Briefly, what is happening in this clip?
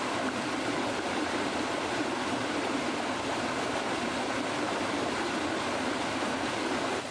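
Stream water rushing steadily.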